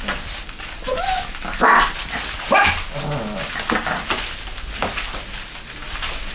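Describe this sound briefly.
Cavachon (Cavalier King Charles spaniel × bichon frise) puppies playing, giving short high barks and yaps among small scuffling knocks.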